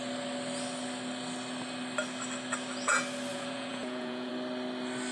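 A steel plate is set down as a lid on a clay pot of boiling tea: a couple of light clicks about two seconds in, then a sharp metallic clink about three seconds in. A steady hum runs underneath throughout.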